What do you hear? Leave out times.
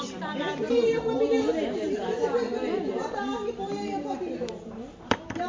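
Indistinct chatter of several voices talking over one another.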